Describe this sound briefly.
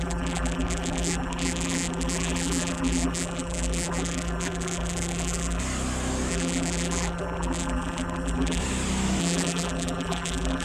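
Steam cleaner (steam jenny) running steadily, its spray wand hissing under pressure.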